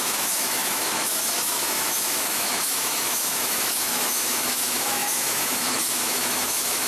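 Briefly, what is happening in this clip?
PE protective film coating machine running: a loud, steady mechanical noise from its rollers and drives, with a few faint steady whines on top.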